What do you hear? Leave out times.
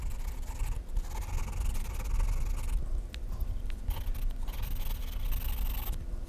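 Graphite pencil scratching and shading on drawing paper in close strokes, over a low rumble.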